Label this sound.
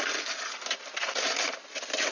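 gear handling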